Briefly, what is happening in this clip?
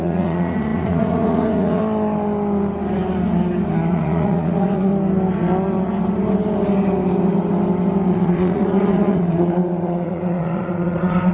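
A pack of Mustang thunder-class race cars running together on a dirt oval, several engines heard at once, their pitch rising and falling as the cars go through the turns.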